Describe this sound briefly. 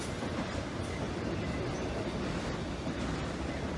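Freight train of autorack cars rolling past, with a steady rumble and rattle of steel wheels on the rails.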